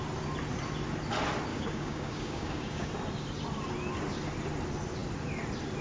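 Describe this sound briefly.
Outdoor ambience.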